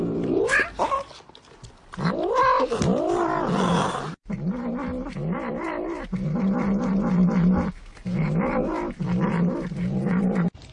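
Domestic cats yowling and growling over food: first several yowls that rise and fall in pitch, then, after an abrupt cut about four and a half seconds in, long low growls in four stretches with short breaks.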